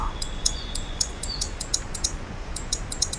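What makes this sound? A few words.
computer mouse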